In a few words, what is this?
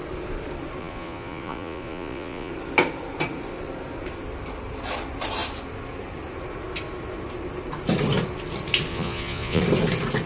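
water tap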